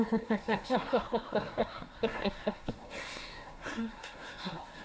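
Women laughing: a run of quick 'ha-ha-ha' pulses, about five a second, dying away after about three seconds into softer breathy chuckles.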